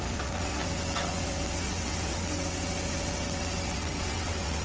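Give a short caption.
Hitachi crawler excavator's diesel engine running steadily with a deep hum, with a higher steady tone that comes and goes.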